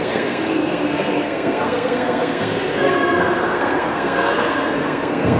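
Steady din of a busy indoor ice rink, with a few faint squeal-like tones about halfway through.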